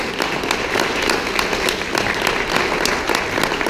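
Audience applauding, with sharp hand claps close to the microphone standing out several times a second.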